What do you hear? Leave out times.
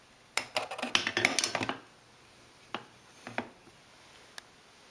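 Water poured from a glass carafe into the water reservoir of a Mr. Coffee FTX41CP coffee maker.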